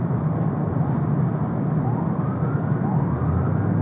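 Emergency vehicle sirens wailing faintly in a few rising sweeps, heard from inside a car cabin over a steady low engine hum.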